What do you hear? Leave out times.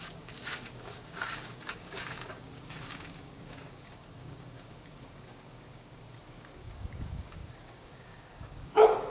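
A dog barking.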